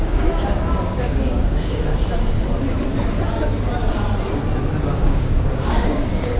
essen, main station, foyer
Das Betreten des Hauptbahnhofes von Essen an einem frühen Nachmittag. Menschen mit Gepäck gehen vorüber, Fragen an der Information - die generelle Atmosphäre.
Walking inside the main station of essen in the early afternoon. People with luggage passing by, questions at the information desk, general atmosphere.
Projekt - Stadtklang//: Hörorte - topographic field recordings and social ambiences
9 June, 19:56